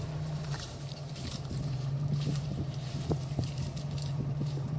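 Vehicle engine idling steadily, a low even hum, with scattered light crackles and clicks.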